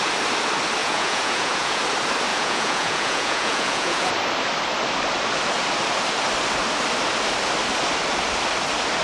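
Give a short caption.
Shallow river rushing and splashing over rocks: a steady, even rush of water.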